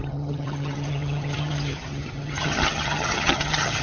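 A small catfish splashing at the water's surface as it is reeled in beside the boat, a rushing, splashy noise that starts about two and a half seconds in, over a steady low hum.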